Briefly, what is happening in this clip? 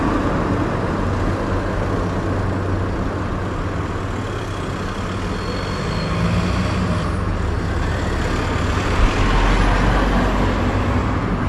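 Street traffic.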